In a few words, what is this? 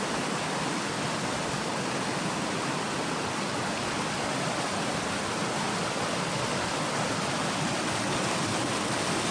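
river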